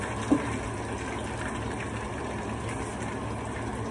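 Egg-battered broccoli florets deep-frying in hot oil in a pan, a steady sizzling hiss, with a brief knock about half a second in.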